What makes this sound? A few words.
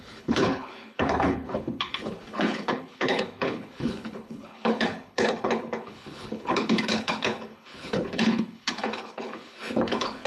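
wood handling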